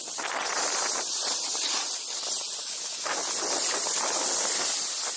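Snowboard sliding and scraping over groomed snow: a hissing scrape that swells and fades as the board carves from turn to turn.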